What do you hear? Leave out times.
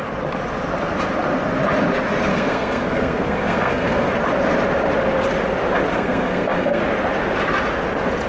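Coupled pair of Tatra T3 trams passing close by.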